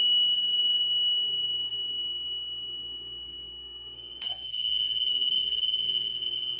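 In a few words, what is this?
chime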